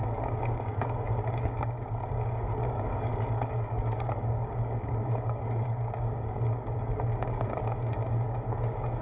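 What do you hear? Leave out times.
Steady wind and rolling noise from a bicycle ride on asphalt, picked up by a handlebar-mounted GoPro Hero 4: a continuous low rumble with no breaks.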